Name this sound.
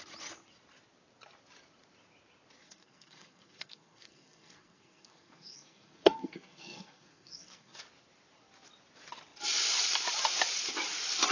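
grater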